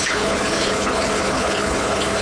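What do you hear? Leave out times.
A few light, irregular clicks of chopsticks against a tableware rice bowl as food is scooped up, over a steady electrical hum.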